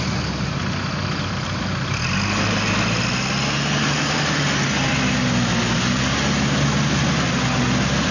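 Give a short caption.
Tractor diesel engine running while working a flooded rice paddy.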